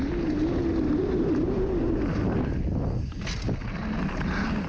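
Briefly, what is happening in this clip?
Downhill mountain bike running fast over rough trail: loud tyre rumble and wind noise on the microphone, with several sharp knocks from bumps and a faint hum that wavers up and down.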